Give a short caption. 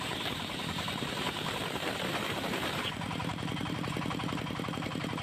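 Large table-mounted circular saw blade ripping small teak boards into battens over a steady-running drive engine.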